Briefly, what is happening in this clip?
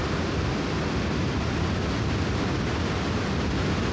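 Steady outdoor hiss with no clear tone.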